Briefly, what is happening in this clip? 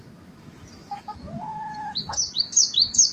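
A small songbird singing.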